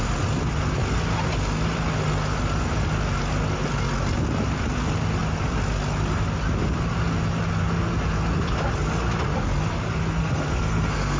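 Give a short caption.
Engine and road noise of a vehicle driving on a rough dirt road, heard from inside: a steady engine drone under a constant rumble, with scattered knocks and rattles from the bumps.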